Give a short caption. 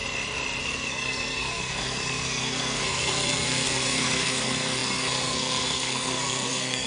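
CNC wood turning lathe cutting a spinning wooden blank: a steady motor hum under the continuous rasping hiss of the lathe tool shaving the wood. The cutting noise swells and eases as the tool carriage travels along the workpiece, with a couple of brief dips early on.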